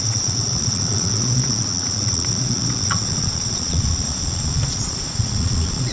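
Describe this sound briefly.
Steady, high-pitched trilling chorus of late-summer insects, unbroken throughout.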